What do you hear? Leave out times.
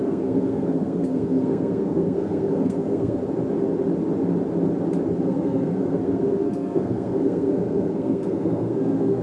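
Steady low rumbling noise with no change in level, with faint, irregular clicks scattered through it.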